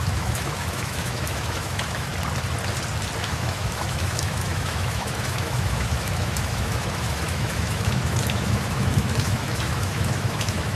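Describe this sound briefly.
Steady summer rain falling.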